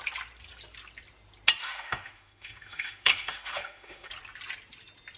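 A metal spoon stirs pork chunks in liquid in a stainless steel pan, scraping and clinking against the pan. Two sharper knocks come about one and a half and three seconds in.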